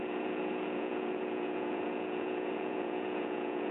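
Hwacheon M3-5AX five-axis CNC milling center finish-cutting a 6061 aluminium impeller with a 20 mm end mill, spindle at 6,200 rpm: a steady machining hum with several held tones that does not change.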